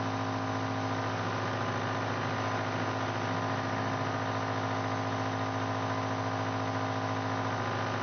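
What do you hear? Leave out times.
Microwave oven fan motor running on power fed through a bench transformer: a steady electrical hum with many overtones.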